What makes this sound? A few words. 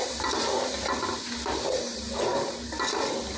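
stirring pot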